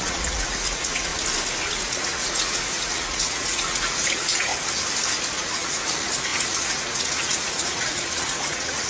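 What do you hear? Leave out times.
Steady heavy rain with thunder.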